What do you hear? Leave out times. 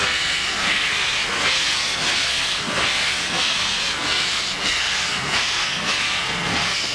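Steam locomotive working, with a loud hiss of steam and regular chuffs.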